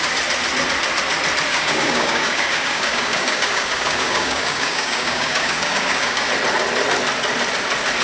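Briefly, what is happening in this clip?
Marx 490 toy steam locomotive fitted with a chugger running laps of an O27 tinplate three-rail loop, pulling small freight cars. Its electric motor whirs steadily and its wheels clatter on the track, with a soft repeating chuff from the chugger.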